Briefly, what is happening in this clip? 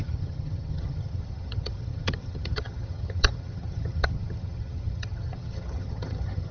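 Irregular light plastic clicks and taps as small drip fittings are pressed into and handled on the black feeder tubing of a hydroponic tower.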